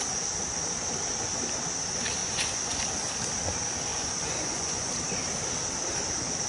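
Insects in the forest chirring steadily in one high, even tone over the rush of the stream, with a few faint ticks about two and a half seconds in.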